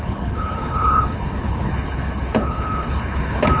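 Stunt scooter wheels rolling on concrete pavement in a steady low rumble, with two sharp knocks about two and a half seconds in and a second later as the scooter meets the ledge.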